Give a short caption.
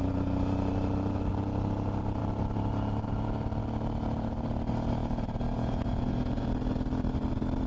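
Motorcycle engine running under way, its pitch gliding with the throttle.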